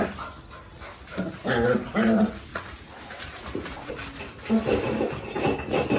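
Bhotia and Labrador puppies play-fighting, giving short pitched cries: one at the start and two close together about one and a half seconds in, then fainter sounds later on.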